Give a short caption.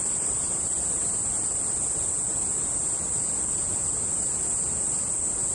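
Steady, high-pitched insect chorus.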